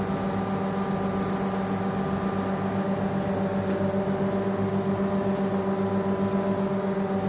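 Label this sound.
spray gun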